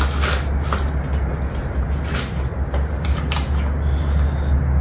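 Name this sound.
Allen keys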